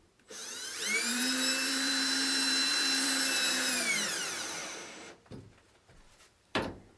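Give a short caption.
Cordless drill driving quarter-inch machine-screw bolts through a wooden furring strip into plus nuts in a van's sheet-metal wall.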